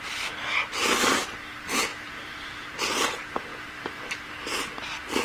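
A person slurping instant soba noodles from a Donbei cup: a run of short, noisy slurps, the longest and loudest about a second in, with small clicks between them.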